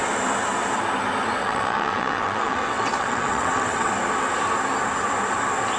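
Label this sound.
ambience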